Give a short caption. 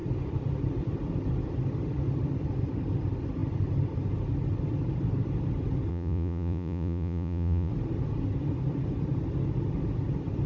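Car driving on a highway, heard from inside the cabin: a steady low rumble of engine hum and tyre and road noise.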